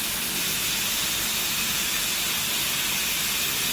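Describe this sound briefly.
UV flatbed printer running.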